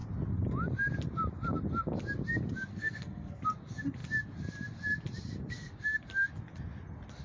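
A person whistling a tune: a string of short, clear notes that hop up and down in pitch, beginning with a quick upward slide about half a second in.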